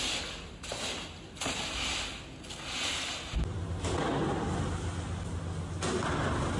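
Plastic crates thudding and scraping on a wet stone floor, twice in the second half, over a steady low machine hum. Before that, soft rhythmic rubbing from gloved hands working powder in a plastic tub.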